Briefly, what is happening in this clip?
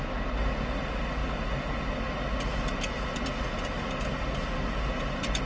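Steady cockpit noise of a Boeing 737-800 in descent.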